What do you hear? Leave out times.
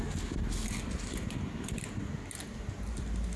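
Cats and kittens crunching dry kibble: irregular crisp clicks of chewing, over a low rumble.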